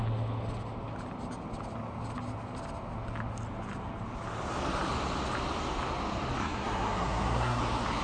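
Road traffic on a street alongside: a steady low engine hum, then from about halfway a louder rush of tyre and engine noise as vehicles pass close by.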